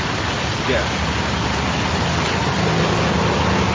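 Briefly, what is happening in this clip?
Steady city street traffic noise.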